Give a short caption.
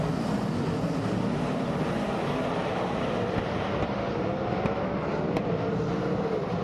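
A pack of winged sprint cars' V8 engines running together on track: a steady, loud drone with several engine pitches rising and falling over one another as the cars speed up and back off.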